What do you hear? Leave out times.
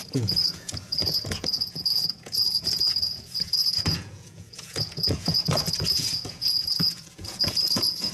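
A toy poodle puppy whining in a fast, continuous run of high-pitched peeps.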